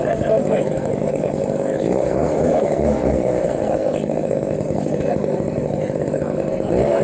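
Two-stroke chainsaw engine running steadily, revved up and back down twice, about two seconds in and again near the end, with men's voices underneath.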